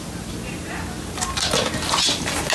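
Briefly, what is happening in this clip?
A dog crunching and chewing animal crackers.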